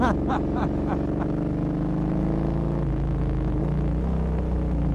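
Motorcycle engine running steadily while riding, heard from the rider's position. The engine note dips slightly about three seconds in, then picks up again.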